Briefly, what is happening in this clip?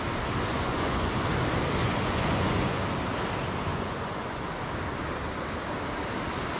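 Steady rushing noise of wind and sea waves, with no distinct events.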